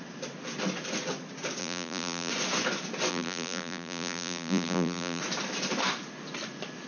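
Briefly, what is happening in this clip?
Someone rummaging at a workbench.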